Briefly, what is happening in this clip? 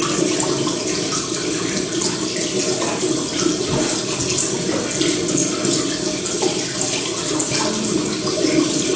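Steady running water, a continuous rushing with no break.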